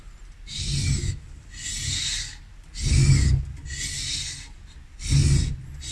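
Back of a laminated Japanese steel blade rubbed back and forth on a wet whetstone while it is flattened: seven gritty scraping strokes about a second apart, with every other stroke heavier.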